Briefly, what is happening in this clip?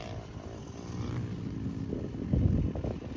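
Small dirt bike engine idling.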